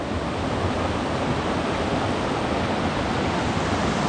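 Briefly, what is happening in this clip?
Steady rush of falling water at the Miyunu Ella waterfall, about 60 m tall.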